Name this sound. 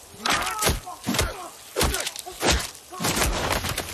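punches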